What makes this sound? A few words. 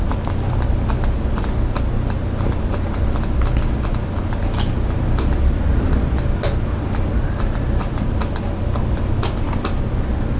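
computer keyboard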